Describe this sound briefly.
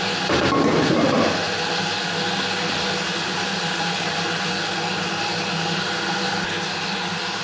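A metal pot knocking against a stainless steel colander and sink as cooked rice is tipped out to drain.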